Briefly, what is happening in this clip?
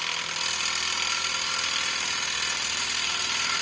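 A cordless drill turning a scissor jack's lead screw under a load, raising the vehicle. First come a few short clicks and brief starts as the drill is fitted and tried.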